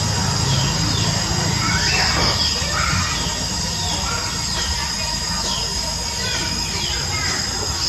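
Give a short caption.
Insects trilling steadily, with short high chirps repeating throughout and a low hum underneath.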